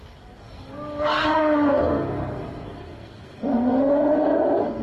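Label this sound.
elephant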